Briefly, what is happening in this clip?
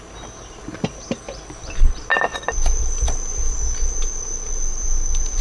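Insects shrilling steadily at a high pitch, with scattered small clicks and knocks of food and utensils being handled on a wooden board.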